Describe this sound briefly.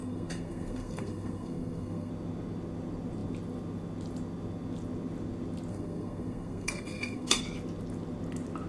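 A metal knife and spoon clinking and scraping against a ceramic plate and a glass bowl as mayonnaise is spread on bread rolls and pulled pork is spooned out of the bowl. Scattered single clinks.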